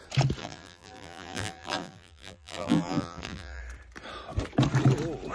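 A man breathing hard and grunting three times while climbing a steep slope on foot, with footsteps and crackling brush underfoot.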